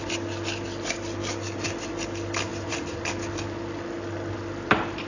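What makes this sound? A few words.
pepper grinder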